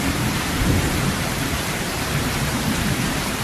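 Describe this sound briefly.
Heavy rain falling steadily, with several low rolls of thunder swelling up through it.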